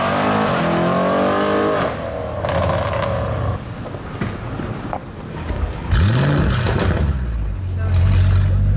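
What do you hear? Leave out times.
Audi RS6 C7 Avant's twin-turbo V8 breathing through Milltek straight pipes.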